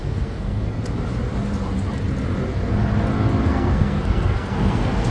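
City street traffic, with a car engine running close by.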